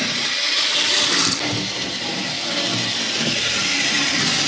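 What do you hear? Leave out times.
Model Cardiff Corporation Transport double-deck tram running on the layout's track: a rushing whir of its small electric motor and wheels that swells and fades several times as it passes close by, with a few abrupt jumps in level.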